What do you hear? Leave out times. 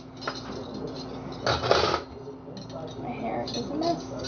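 Cutlery and dishes clinking and clattering as they are handled and unloaded from a dishwasher, in an irregular string of sharp knocks over a steady low hum.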